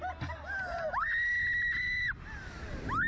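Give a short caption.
Riders screaming as the slingshot ride fires them upward: rising yelps.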